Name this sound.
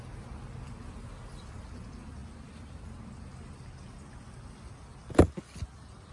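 handling noise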